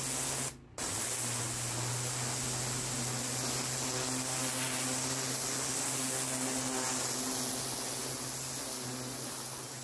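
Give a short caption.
Pressure-washer lance jetting water onto stone patio slabs: a steady hiss of the spray over a steady hum from the machine.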